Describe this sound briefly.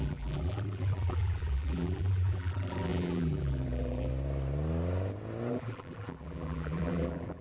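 Citroën DS3 1.6 THP turbocharged four-cylinder petrol engine revved in repeated blips through a Cobra resonated cat-back exhaust.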